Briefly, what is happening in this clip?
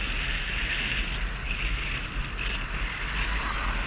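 Riding noise on a Vespa GTS 250 scooter: steady wind rush over the microphone with a deep rumble and the scooter running underneath, a few light knocks scattered through.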